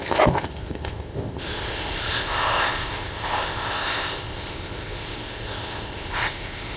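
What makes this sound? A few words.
ambience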